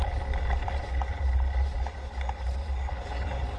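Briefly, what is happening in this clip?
Bicycle ridden along a rough forest trail: heavy wind rumble on the camera microphone over the hiss of tyres rolling on the path, with frequent small rattles and clicks.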